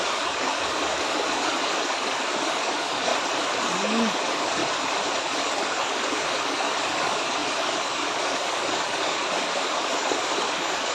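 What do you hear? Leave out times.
Small rocky stream rushing over a low cascade of rocks: a steady, even sound of running water.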